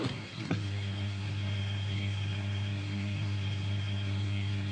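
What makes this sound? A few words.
3D printer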